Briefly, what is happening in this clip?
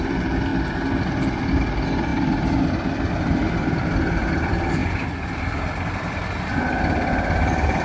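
Isuzu ELF/NPR truck's diesel engine running steadily, powering the hydraulics of its straight boom crane as the boom is worked.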